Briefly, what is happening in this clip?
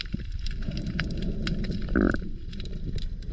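Underwater sound through a camera's waterproof housing: a steady, muffled low rumble of water with many scattered sharp clicks and crackles.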